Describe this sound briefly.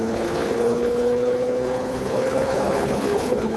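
A car engine under hard track driving, heard from inside the cabin, with road and wind noise. Its pitch climbs and falls with throttle and gear changes.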